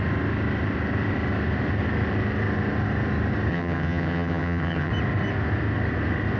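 Steady outdoor background noise that cuts out completely for a moment just after the start, then carries on evenly. About four and a half seconds in come three faint short chirps.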